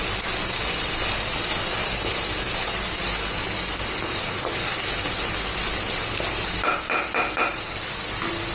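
Onion, ginger-garlic and spice masala sizzling steadily as it fries in a kadhai, stirred and scraped with a wooden spatula. About six and a half seconds in come four quick knocks with a short ring, the spatula striking the pan.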